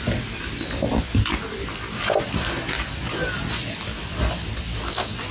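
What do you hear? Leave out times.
A man eating rice by hand with his mouth open: chewing and lip-smacking in irregular wet clicks and smacks.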